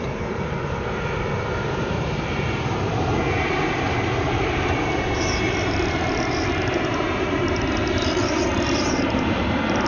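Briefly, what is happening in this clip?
Jet aircraft passing overhead: a steady rushing noise that slowly grows louder, with a hollow phasing sound that slowly sweeps in pitch.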